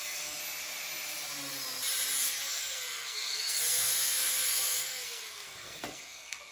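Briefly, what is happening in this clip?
Small angle grinder with a flap disc sanding a weld bead flat on an aluminium part, its motor pitch dipping and recovering as the disc is pressed on and eased off.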